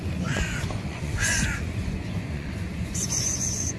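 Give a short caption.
A crow cawing: two pairs of short, harsh caws.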